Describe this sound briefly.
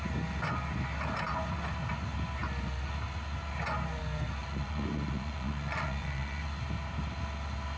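Daewoo 130W-V wheeled excavator's diesel engine running steadily under working load, with a steady hydraulic whine over the engine drone.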